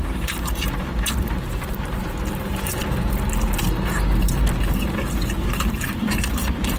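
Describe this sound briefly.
Eating a karaage bento: chopsticks clicking and scraping on a plastic takeaway tray, with chewing, in irregular short clicks over a low steady hum.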